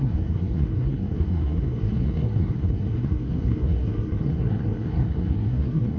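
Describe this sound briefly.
Steady cabin noise of a Boeing 737 descending on approach, heard from a seat beside the wing and engine: a deep, even rumble of the engines and rushing air, with faint steady whining tones over it.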